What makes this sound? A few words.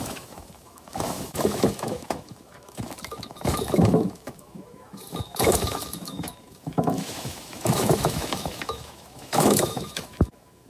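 falling earth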